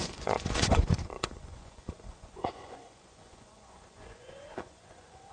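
A golf iron, likely a four iron, striking the ball off the fairway: one sharp, loud click about a second in, followed by a fainter tick. A faint tone rises slowly in pitch near the end.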